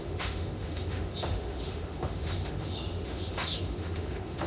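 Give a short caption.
Garden ambience: birds chirping over a steady low background hum, with scattered short clicks and light knocks.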